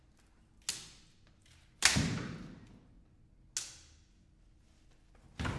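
Dry branches and twigs being bent and snapped by hand: four sharp cracks a second or two apart, the second, a little over one and a half seconds in, the loudest, each dying away over about half a second, with faint small cracks between them.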